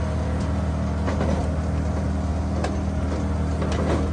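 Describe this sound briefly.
Boat engine running steadily as the yacht motors along, a low even drone.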